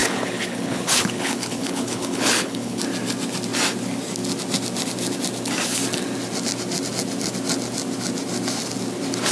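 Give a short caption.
Pencil point dotting an outline onto foam board along the edge of paper plans: faint, irregular light taps and scratches, over a faint steady hum.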